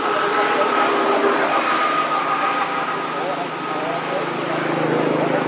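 Indistinct voices over a steady background hum.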